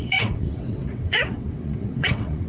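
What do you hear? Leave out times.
Scottish Fold cat chattering: quick clicks and short wavering chirps in bursts, over and over, the excited chatter of a cat watching prey on a screen.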